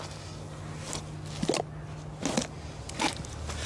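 A few short sharp clicks and knocks from a small plastic ladybug tub and its lid being handled, over a low steady hum.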